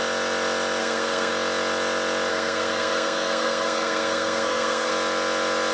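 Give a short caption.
Air compressor running steadily while a tractor's front tyre is inflated through an air-line chuck on the valve.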